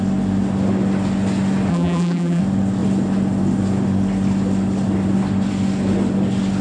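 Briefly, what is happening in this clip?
A motor humming steadily.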